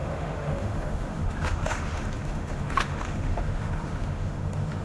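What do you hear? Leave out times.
Water sloshing and splashing around someone wading in a shallow lake.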